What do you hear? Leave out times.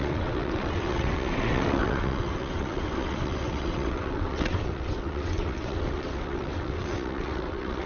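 Wind rushing over the microphone of a camera on a moving gravel bike, mixed with road noise from riding on tarmac; a steady, unbroken rumble.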